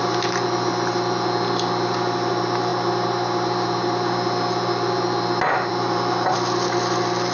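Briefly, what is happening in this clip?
Steady electrical hum with several evenly spaced tones from a portable induction cooktop that is on and heating a pan.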